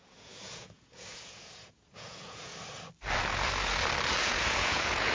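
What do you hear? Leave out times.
Foley of a knife slicing through a raw radish: several short noisy strokes with brief silent gaps between them.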